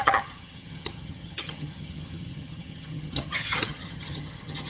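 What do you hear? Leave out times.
Scattered light clicks and taps from handling a clear plastic lid and container. The power drill is off.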